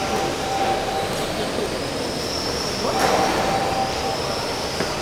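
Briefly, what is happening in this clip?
Several 1/12-scale GT12 electric RC race cars running on a carpet track in a reverberant hall. Their electric motors whine high, rising and falling as they accelerate and brake, with a recurring steady tone and occasional sharp clicks.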